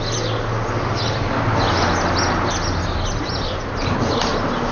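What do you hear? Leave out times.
A motor vehicle passes by.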